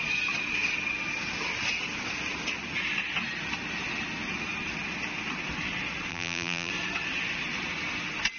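Factory machinery on a steel drum band production line running: a steady mechanical din with a low hum and a high whine, broken briefly near the end.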